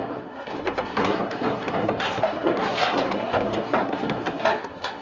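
A scuffle on a roof: shoes scraping and knocking on the roofing, bodies and clothing rubbing, in a busy, irregular clatter of knocks and rustling.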